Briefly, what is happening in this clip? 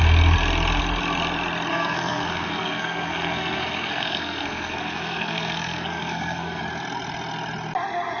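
A Massey Ferguson tractor's diesel engine labouring under load as it pulls a three-bottom mouldboard plough through the soil.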